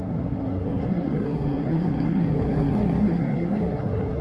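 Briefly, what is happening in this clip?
Ducati Multistrada V4 Rally's 1158 cc V4 engine and exhaust under way, heard from the rider's seat.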